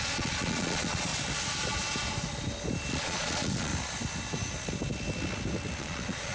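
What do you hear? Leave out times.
Electric SAB Goblin RAW 700 RC helicopter spooling up.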